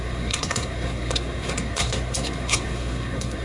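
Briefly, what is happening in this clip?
Scattered sharp clicks and taps from handling a Siemens 3TB41 relay: multimeter probe tips and a screwdriver knocking against its terminals and plastic case as the plunger is pushed in by hand. A faint steady hum lies underneath.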